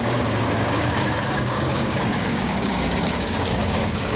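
Pontiac GTO drag car's engine running at low speed as the car rolls slowly past, a loud, steady low rumble.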